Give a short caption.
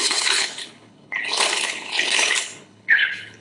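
Clear slime squeezed out through the cut tip of a latex balloon into a dish of slime.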